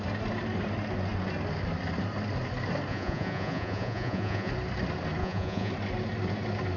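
Kubota rice combine harvester running steadily while cutting rice: its engine and threshing machinery at a constant level.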